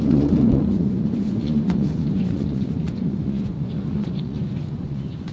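Wind buffeting the camera microphone: a steady low rumble that eases slightly toward the end, with a few faint ticks over it.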